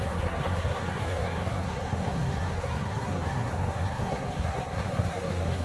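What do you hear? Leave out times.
Kubota DC-105X combine harvester's diesel engine running steadily as it harvests rice, growing slightly fainter as the machine moves away.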